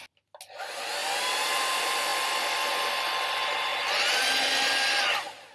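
Handheld hair dryer switched on and blowing steadily, a whooshing rush with a faint motor whine. About three and a half seconds in it gets louder and the whine rises in pitch, then it dies away near the end.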